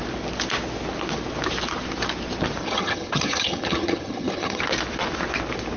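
Clear plastic binder pocket pages and card sleeves crinkling and rustling as photocards are handled and a binder page is turned. There is a sharp click about half a second in and a cluster of crackles a little past the middle.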